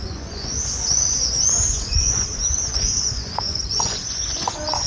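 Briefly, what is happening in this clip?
Small birds chirping.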